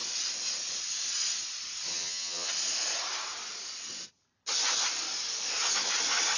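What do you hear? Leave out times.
Compressed-air blow gun hissing loudly as its jet blasts dust and debris off an old air-cooled VW Type 4 engine. The hiss drops out abruptly several times.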